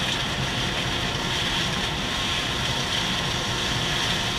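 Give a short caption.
Cyclone dust collector running steadily, air rushing through its hose as it sucks up wood shavings.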